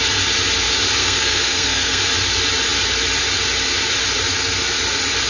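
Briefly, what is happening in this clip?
M7 railcar toilet flushing.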